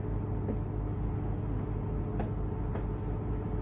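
A tour boat's engine running steadily, heard from on board: an even low drone with a faint regular throb.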